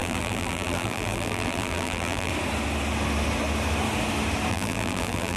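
Helicopter flying away overhead: steady rotor and turbine noise with a low rumble and a constant hum.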